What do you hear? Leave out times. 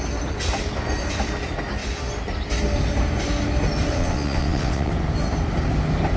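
Amtrak Superliner bilevel passenger cars rolling past on the rails with a steady wheel rumble and sharp clacks over the track.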